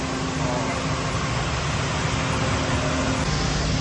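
Steady low rumble of street traffic, motorbikes and cars. A faint steady hum runs under it and stops about three and a half seconds in.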